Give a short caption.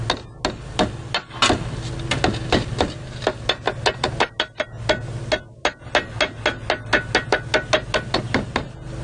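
Rapid light taps of a hand tool on soft lead flashing, dressing a lead skirt down around the base of a roof vent.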